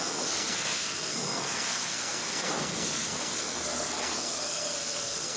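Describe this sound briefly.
Electric pet hair dryer blowing.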